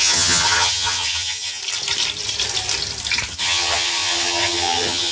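Sliced onion frying in hot oil in an aluminium pot, a loud sizzle that eases after about a second into a steady frying hiss.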